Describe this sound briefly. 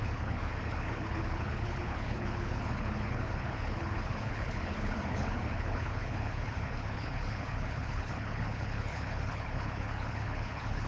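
An engine running steadily: an unbroken drone with a low hum underneath.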